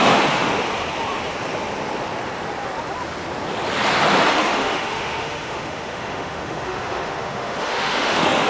Trégastel, Bretagne.France. - Evening waves on the beach [grève blanche]
Tregastel, Grève blanche.Il fait déjà nuit.vagues sur la plages.Quelques voix.
Tregastel Grève blanche Beach.Night.Somes voices.
5 August 2011